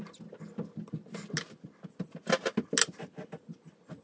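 Eyeshadow brush stroked rapidly over the eyelid: faint, quick scratchy brushing with a few sharper clicks.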